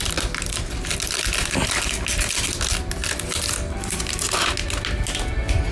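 Foil wrapper of a Panini Mosaic football card pack crinkling and tearing as it is peeled open by hand, a rapid run of crackles that thins out near the end as the cards come free.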